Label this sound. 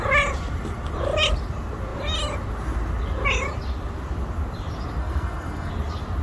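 cat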